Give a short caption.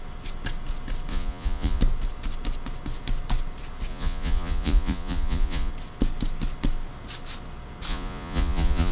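Flat paintbrush laying acrylic paint onto paper: a steady run of short brush strokes scraping across the sheet, one quickly after another.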